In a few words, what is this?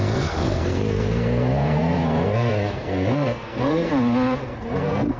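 dirt bike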